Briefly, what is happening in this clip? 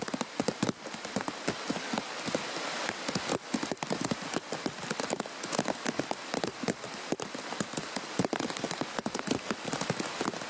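Rain falling on forest foliage: a dense, irregular pattering of drops over a steady hiss.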